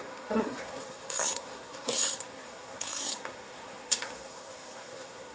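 Hand socket ratchet clicking on its return swings while loosening a tail-housing bolt on a T56 transmission. There are three short runs of rapid clicks about a second apart, with a few single knocks of the wrench and socket before and after.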